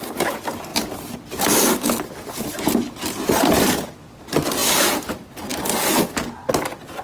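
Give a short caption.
Handling noise as an RC monster truck is pulled out of its cardboard box and set down: irregular bouts of cardboard rustling and scraping with a few sharp knocks.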